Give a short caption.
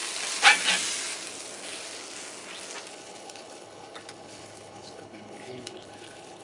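Smashed burger patty sizzling on a hot griddle plate over charcoal.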